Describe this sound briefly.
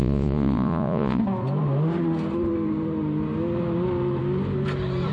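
Onboard sound of an AutoCrash racing car's engine under hard driving, the revs rising and falling again and again.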